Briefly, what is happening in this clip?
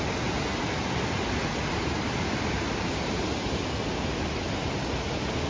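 Waterfall rushing: a steady, unbroken noise of falling water with no changes.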